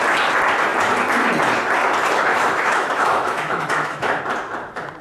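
Audience applauding: many people clapping, dying away near the end.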